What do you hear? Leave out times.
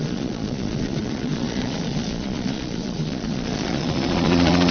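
PZL Mi-2 helicopter running on the ground with its rotor turning, the blades chopping steadily.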